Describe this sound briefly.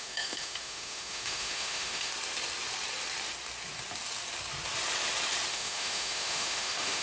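Kale and mushrooms sizzling in a hot sauté pan as they are stirred with a wooden spoon, with two sharp knocks of the spoon on the pan.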